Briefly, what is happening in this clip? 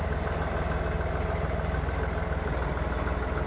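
Tractor engine running steadily while it packs down deep snow, a low engine drone.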